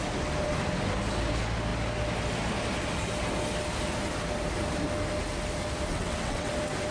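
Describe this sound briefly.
Steady machinery noise from an automatic palletizer and its powered roller conveyors running, with a constant high whine.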